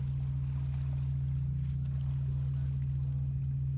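A research ship's machinery running with a steady low hum.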